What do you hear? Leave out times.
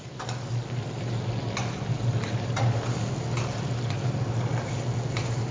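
Diced bacon frying in a stainless steel saucepan, sizzling steadily as it gives off steam, while a metal spoon stirs it with scattered clicks and scrapes against the pan.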